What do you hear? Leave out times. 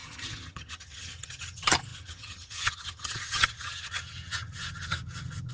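Leather gear-shift boot and its plastic trim frame being handled and fitted over the shifter.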